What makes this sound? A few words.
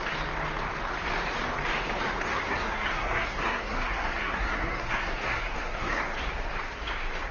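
audience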